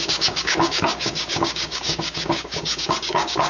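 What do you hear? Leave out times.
Cloth rag wiping down a freshly painted cast-iron bench vise.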